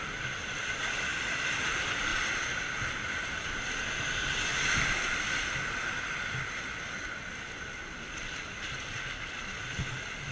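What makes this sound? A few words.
river rapids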